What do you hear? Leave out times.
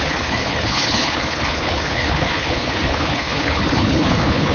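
Steady low hiss with a faint electrical hum, the background tone of the dive's audio feed.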